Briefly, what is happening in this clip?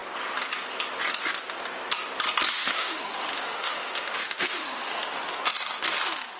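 Pneumatic impact wrench rattling in a series of short bursts as it spins out the rear cover bolts of a 42LE (A606) transmission case; after several bursts the air motor's whine falls away as it spins down.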